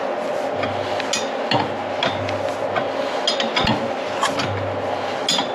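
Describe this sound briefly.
Irregular metallic clicks and clinks of hand tools and engine parts being handled, over a faint steady hum.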